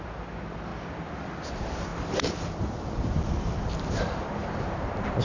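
A golf ball struck with a seven-iron: one sharp, crisp click of the clubface hitting the ball about halfway through.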